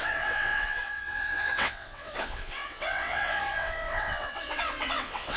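Desi (gavran) roosters crowing from a flock of free-range country chickens: two long crows, one after the other, with hens clucking around them.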